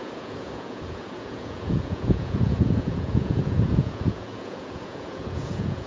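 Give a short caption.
Steady background hiss with irregular low rumbling bumps.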